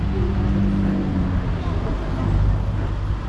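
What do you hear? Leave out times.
A road vehicle's engine running, a steady low hum.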